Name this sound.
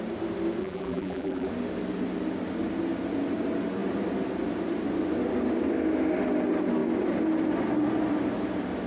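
rumble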